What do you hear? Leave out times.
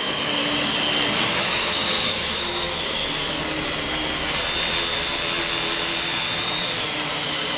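Dyson upright vacuum cleaner running while it is pushed over carpet.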